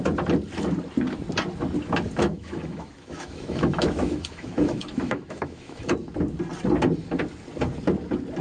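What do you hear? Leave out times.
Fishing net being hauled by hand into a metal boat over the gunwale: frequent irregular knocks and clatters on the hull and rail, with the wet net rubbing and dragging.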